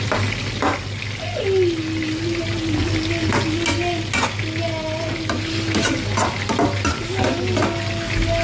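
Metal spatula scraping and knocking against a metal pan while stirring sautéed bitter melon with egg and tomato, over a steady frying sizzle; the knocks come thick and fast in the second half. A faint wavering tone runs underneath from about one and a half seconds in.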